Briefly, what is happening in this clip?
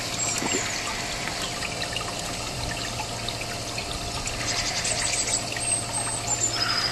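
Steady trickling and pouring of water in a garden pond, over a low steady hum.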